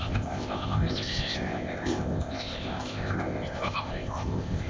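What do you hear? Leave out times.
Goats bleating a few times over a steady background of crowd chatter.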